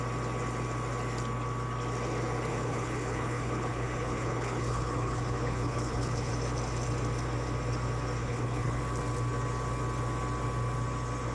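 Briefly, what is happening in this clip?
A 12x36 metal lathe running under power while it cuts a scrap steel ring, its gearing giving a steady whine.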